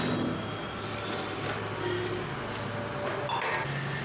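Chopped drumstick leaves being mixed by hand in a stainless steel pot: a quiet rustle and scrape, with a single sharp clink of metal a little before the end, over a low steady hum.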